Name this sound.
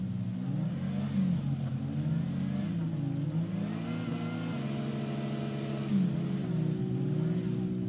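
car engine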